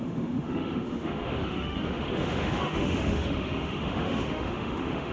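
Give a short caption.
Steady low rumble of wind on the microphone mixed with the distant roar of a formation of jet aircraft flying past.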